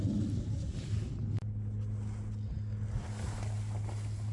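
Steady low hum of heavy quarry machinery running, with one light knock about one and a half seconds in.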